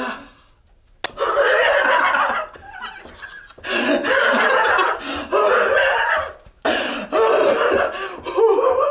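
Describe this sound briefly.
A man's exaggerated wordless outbursts.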